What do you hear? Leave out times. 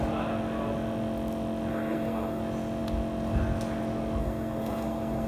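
Steady machine hum made of several constant tones, with a few light clicks over it.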